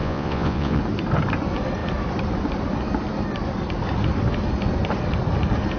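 Boat's motor and pot-hauler winch running steadily, with light regular clicking several times a second, over wind and choppy water. The winch is hauling up a string of lobster pots.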